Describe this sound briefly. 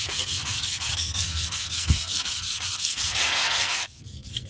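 P400 sandpaper on a sanding block rubbed by hand along a steel sword blade, in quick, even back-and-forth strokes.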